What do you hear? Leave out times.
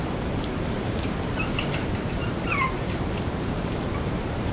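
Puppies feeding together from one bowl, giving a few short, high squeaks and whimpers.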